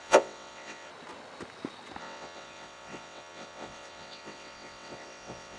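A horse and a person walking on bare dirt, their footfalls faint irregular thuds. A single sharp click comes about half a second in.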